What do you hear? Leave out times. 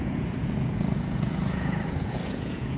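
TVS Apache RTR 160's single-cylinder engine idling steadily, a low, even pulsing note that shifts slightly a couple of times.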